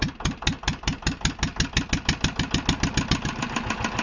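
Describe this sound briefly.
Petter single-cylinder diesel stationary engine just after a hand-crank start.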